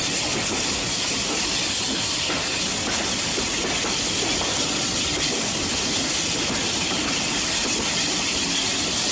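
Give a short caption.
Heritage railway train running on the rails: a steady rushing rattle of coaches and wheels on track.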